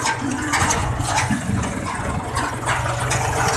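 John Deere tractor's diesel engine running steadily while the tractor drives on a dirt track, with a constant low rumble and frequent rattling and clattering from the tractor's body and fittings.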